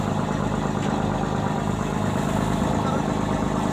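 A small boat's engine running steadily, with a fast even beat, over the rush of choppy water.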